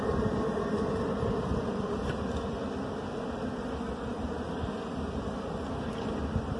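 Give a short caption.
Swarm of wild bees buzzing steadily around their opened nest.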